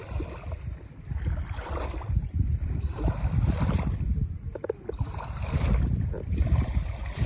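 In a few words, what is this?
waves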